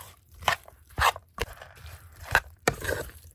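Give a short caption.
A metal spoon clicking now and then against a metal pan and small metal spice bowls.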